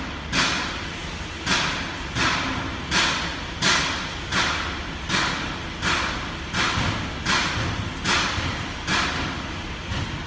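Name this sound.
truck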